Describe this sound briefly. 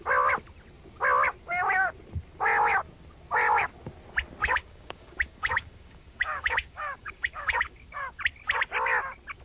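Quail calling over and over in short pitched notes.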